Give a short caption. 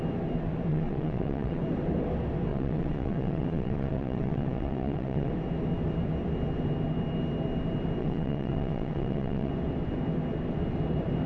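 Inside a JR Central 373 series electric train's motor car running steadily between stations: a constant rumble of wheels on rail and traction equipment, with a faint steady high tone.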